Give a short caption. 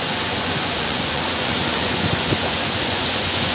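Steady, even rushing noise.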